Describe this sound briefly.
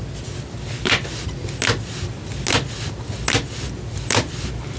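Rigid plastic top loaders clacking against each other as a stack of top-loaded trading cards is flipped through one card at a time.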